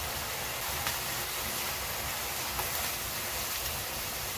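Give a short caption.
Cream sauce simmering and sizzling in a frying pan as pan-fried potato gnocchi are stirred in with chopsticks, a steady crackling hiss.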